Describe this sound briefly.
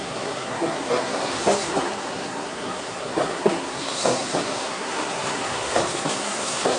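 Keihan 8000-series electric train running past close by along the platform: a steady hiss of running with repeated wheel knocks over the rail joints.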